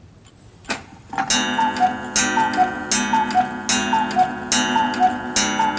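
Cuckoo clock calling: a click as the strike trips, then a run of two-note falling "cuckoo" calls from its bellows-blown pipes, about one call every 0.8 s.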